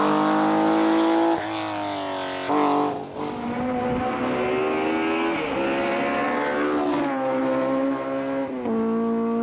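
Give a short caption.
Hill-climb race car engines at full throttle, several cars one after another, revving up through the gears and dropping in pitch as they lift off and shift.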